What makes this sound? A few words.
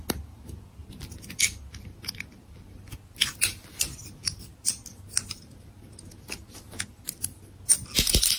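candy wrapper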